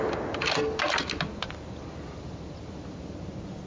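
Remington 700 bolt action being cycled between shots: a quick run of sharp metallic clicks and clacks in the first second and a half, with a ringing clink or two from the spent .308 case. At the very start the echo of the previous rifle shot is still dying away.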